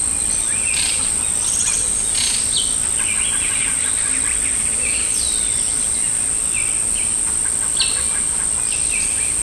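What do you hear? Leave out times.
Insects keeping up a steady high-pitched drone, with several birds calling over it in short chirps and whistles.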